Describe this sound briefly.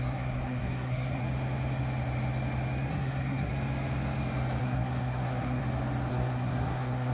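A steady, loud, low machine hum, engine-like, with faint thin whining tones above it; it holds constant throughout.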